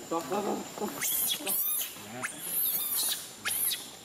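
Baby macaque crying in distress: a lower whimper about half a second in, then a series of four or five shrill, high-pitched screams.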